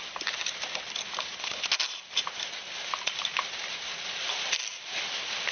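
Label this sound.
impact wrench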